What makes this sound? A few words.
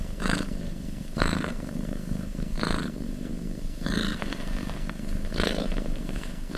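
cat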